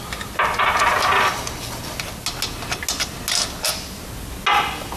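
Scattered light metallic clicks and clinks, with a couple of brief scrapes, as the steel pieces of a cam bearing installer tool are handled and pulled out of the engine's cam chest.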